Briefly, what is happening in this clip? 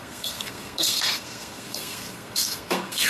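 Metal ladle scraping and knocking against a stainless steel mixing bowl as it stirs ground spice into a bowl of salt.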